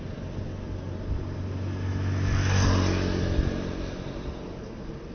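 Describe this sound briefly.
Road traffic heard from a moving bicycle: a steady rumble of traffic.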